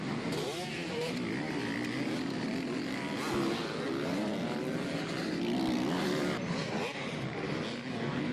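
Engines of several motocross bikes revving and accelerating as a pack races past, overlapping engine notes rising and falling in pitch.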